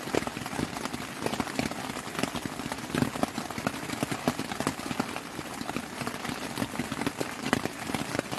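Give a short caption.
Heavy rain drumming on a tent's fabric, a dense, irregular patter.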